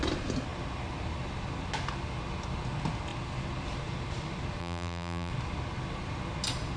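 Cookware clatter as a pan lid is lifted off a pan at the start, then a few light clicks of a utensil against the pan, over a steady low fan-like hum.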